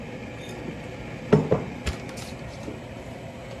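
A few sharp clinks and knocks of a coffee scoop against glassware as ground coffee is spooned into a paper filter in a glass Chemex; the loudest knock comes about one and a half seconds in.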